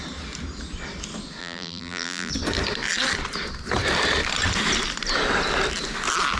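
A climber ascending a rope with a frog system: hard, loud breathing in bursts, with short clicks and knocks from the chest and hand ascenders and gear on the rope, getting louder from about two and a half seconds in.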